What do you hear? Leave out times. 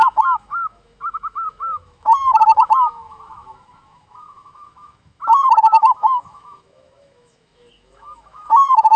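Zebra dove (perkutut) singing.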